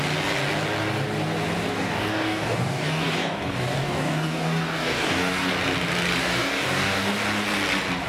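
Engines of several demolition-derby mini trucks revving hard at once, their pitches climbing and falling as they push in the mud.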